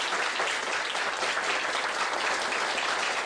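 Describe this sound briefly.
Audience applauding steadily, many hands clapping at once.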